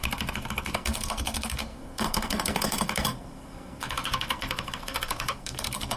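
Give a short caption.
Typing on an Input Club Kira mechanical keyboard fitted with tactile Hako box switches, Hako Violets and Hako Clears in turn. The keystrokes make a steady, rapid clatter broken by a few short pauses.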